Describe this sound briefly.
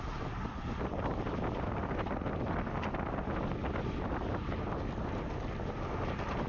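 Steady wind noise on a bike-mounted camera microphone from a road bike moving at about 20 mph, heavy and low-pitched throughout.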